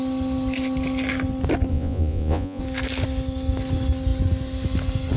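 A steady hum at one pitch, over a low rumble, with scattered clicks and knocks.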